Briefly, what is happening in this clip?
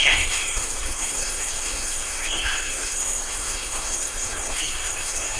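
Midday rainforest ambience: a steady high-pitched chorus of crickets.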